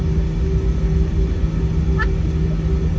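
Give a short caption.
Steady low engine rumble with a constant hum, from a vehicle running.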